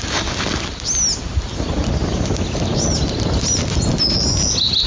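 Birds chirping: a few short high chirps, a brief whistle, then a quick trill near the end. Under them, a soft rush of breath blown onto a small kindling fire.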